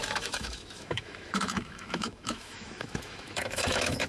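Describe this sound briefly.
Car keys jangling amid clicks and knocks inside a car.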